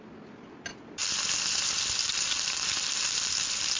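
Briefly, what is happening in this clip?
Battered chicken pieces deep-frying in hot oil.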